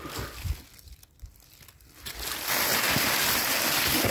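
Dry fallen leaves and dead grass rustling and crackling as they are trampled or brushed through. The rustle starts about halfway in and lasts under two seconds.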